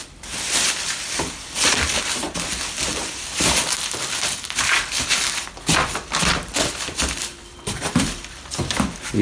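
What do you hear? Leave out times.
Plastic bubble wrap crinkling and rustling in irregular bursts as it is pressed down into a cardboard box.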